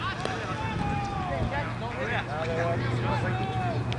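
Indistinct voices of players and onlookers talking and calling out across an open field, over a steady low hum, with one sharp click about half a second in.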